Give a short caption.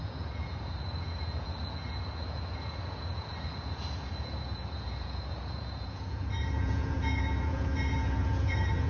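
Amtrak GE Genesis diesel locomotive drawing a passenger train into the station, its engine giving a low rumble.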